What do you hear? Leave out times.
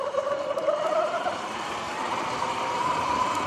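Electric dirt bike's motor whining while riding over grass.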